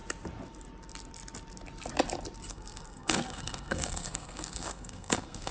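Clear plastic wrap being peeled off a cardboard box and crumpled in the hand: irregular crinkling and crackling that gets denser and louder about three seconds in.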